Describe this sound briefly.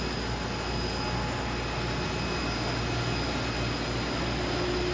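Motor yacht's engines running at a steady cruise, a constant low drone heard from inside the cabin.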